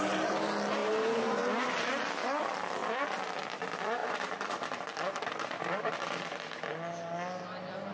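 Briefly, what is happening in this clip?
Drift cars' engines revving high and dropping again and again as the cars slide, with tyres squealing and skidding on the asphalt.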